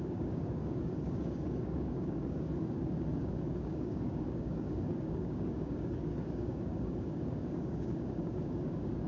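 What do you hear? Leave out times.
Steady low drone inside the cabin of a Boeing 737-700 in flight: engine and airflow noise, unchanging throughout.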